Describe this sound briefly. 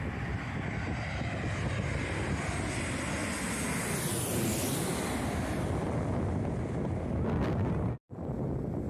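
Twin-engine jet airliner on final approach passing low overhead.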